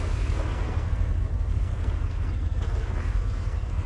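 Wind rumbling on the microphone over the sea washing against concrete breakwater blocks: a steady wash with no distinct events.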